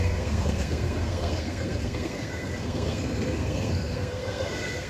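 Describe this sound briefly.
Norfolk Southern diesel locomotive sounding one long multi-note horn chord as it approaches.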